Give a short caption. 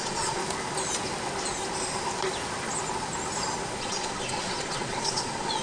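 Swamp ambience: many small birds chirping in short, high calls over a steady low hum.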